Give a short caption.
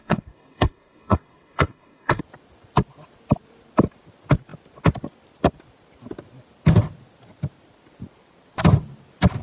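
Knocks and thuds on freshly cut jarrah rounds.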